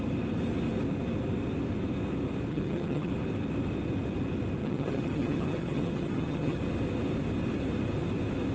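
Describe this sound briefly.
Jet airliner cabin noise during the climb after takeoff: the steady roar of the engines and the airflow, with a steady hum and a faint high whine running through it.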